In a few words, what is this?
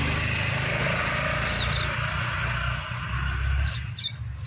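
bird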